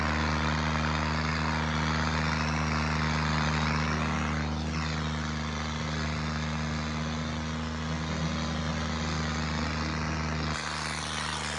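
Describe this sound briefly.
Tractor diesel engine running steadily at high revs, a constant drone.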